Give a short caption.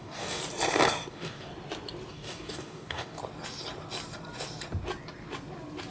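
Close-up mouth sounds of a person eating spicy ramen.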